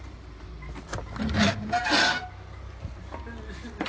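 A truck's rear cargo door being unlatched and opened: a sharp click from the locking-bar latch about a second in, then a loud rasping metal scrape as the bar turns and the door swings open.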